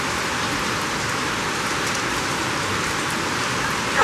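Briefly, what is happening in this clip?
Heavy rain falling steadily, a dense even hiss, with a few sharper ticks standing out.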